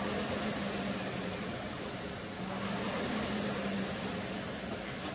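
Concept2 rowing machine's air flywheel whirring steadily with a low hum under rowing. It cuts out for an instant near the end, then starts again.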